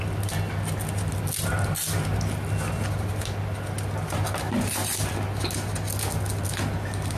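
Hands handling a bundle of sleeved modular power-supply cables and working loose the hook-and-loop strap around them: scattered short scratchy rustles and clicks, busiest about two seconds in and again around five seconds in, over a steady low hum.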